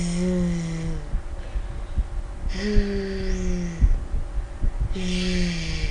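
A young woman's voice saying "zoo" three times, each slow and drawn out on a steady pitch with a buzzing z: pronunciation drill of the /z/ sound.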